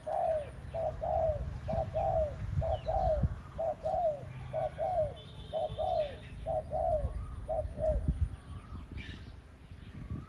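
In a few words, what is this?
dove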